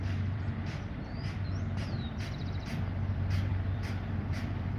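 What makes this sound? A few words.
rail vehicle engine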